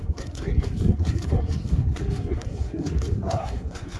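Rapid footfalls of a person doing quick-stepping sprint drills on dry dirt and grass, driving against a resistance-band speed harness.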